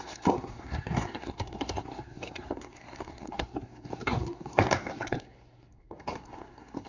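Cardboard box packaging being handled and opened by hand: flaps folded back and contents pulled out, with irregular taps, scrapes and paper rustling. The handling goes quieter about five seconds in, then resumes briefly.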